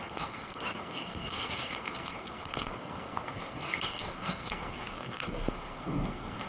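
Maltese puppy eating dry kibble from a bowl: irregular crunching and sharp clicks of kibble and teeth against the bowl, the sharpest about three and a half and five seconds in.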